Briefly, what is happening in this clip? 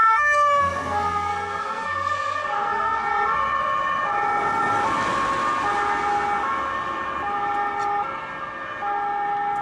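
Two-tone siren of a police Volkswagen Transporter van, alternating high and low notes, getting louder as the van approaches.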